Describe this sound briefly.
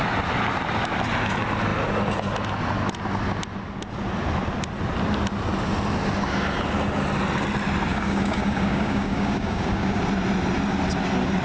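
Diesel garbage trucks driving along a street: an engine pulling away with its tone rising and dropping several times as it shifts up through the gears.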